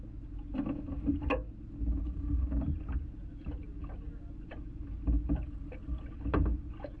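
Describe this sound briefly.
Small waves slapping and knocking against a metal boat hull in irregular strokes, over a steady low hum.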